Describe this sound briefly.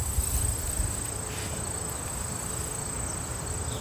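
Insects trilling in one steady, high-pitched note, over a low rumble.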